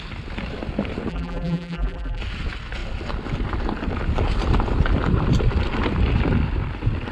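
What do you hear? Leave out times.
Mountain bike riding down a rough trail.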